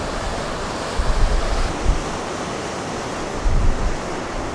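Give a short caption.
Ocean surf breaking on the shore, a steady wash of waves.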